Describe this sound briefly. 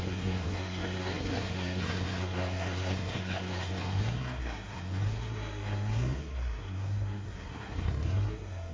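Freight train cars rolling past, a steady rumble and wheel-on-rail noise.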